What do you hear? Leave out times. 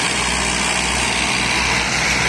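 Massey Ferguson 260 tractor's three-cylinder diesel engine running hard under heavy load, hauling a trolley piled with bricks.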